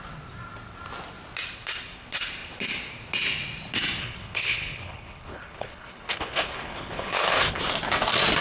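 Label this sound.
plastic sheet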